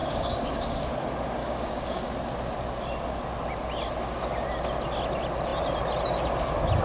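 Distant TEP60 diesel passenger locomotive, a two-stroke diesel, approaching with its train: a faint steady rumble that grows slightly louder toward the end, with small birds chirping over it.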